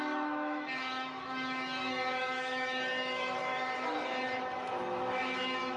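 Several truck air horns blowing long, overlapping blasts as a chord of steady tones. The mix of pitches changes about half a second in and again around four seconds in, as horns stop and others join.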